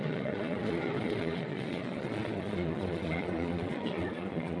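Mine train of an orange locomotive and open passenger carriages rolling past close by on rails, a steady loud rumble and rattle of wheels on track.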